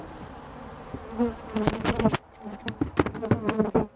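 Honey bees buzzing around an open hive, at first as a steady background hum; from about one and a half seconds in, bees fly right up to the microphone, giving loud, erratic buzzes broken by sharp knocks, which stop abruptly near the end.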